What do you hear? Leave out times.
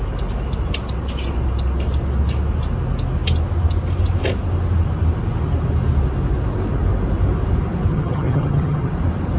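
Car driving through city streets.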